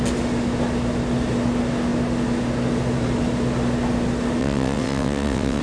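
Steady low hum of room noise with a constant buzzing pitch, and a short high beep near the end.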